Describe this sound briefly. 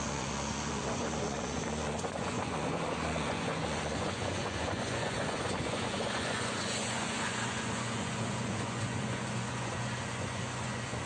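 An auto rickshaw's small engine running on the move, heard from inside the open-sided cab over wind, road and traffic noise; the engine note shifts up and down as it changes speed.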